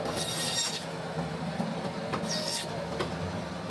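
Band saw running steadily while its blade cuts through a whole rohu fish. The blade gives a high-pitched screech twice as it bites through the fish, a longer one just after the start and a shorter one about two and a half seconds in.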